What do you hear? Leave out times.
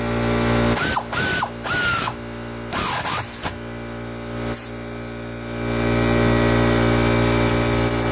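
Craftsman pneumatic air ratchet running down the 9/16 nuts on motor-mount bolts. It runs in several short bursts, each spinning up with a rising whine, over a steady mechanical drone.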